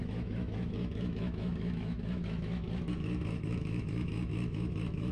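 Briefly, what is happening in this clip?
Pro drift car's engine idling steadily as it warms up after starting.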